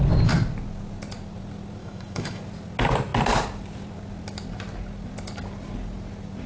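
Computer keyboard and mouse clicks: a few scattered taps, with a quick cluster of four or five clicks a little after two and a half seconds in.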